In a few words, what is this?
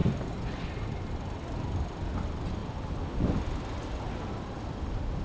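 outdoor ambience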